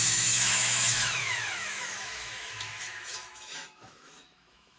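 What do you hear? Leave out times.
Electric sliding miter saw running at full speed through a cut in wood.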